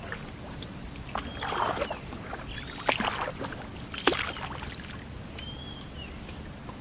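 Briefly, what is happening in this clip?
Wooden boat being paddled: paddle splashes and water sloshing.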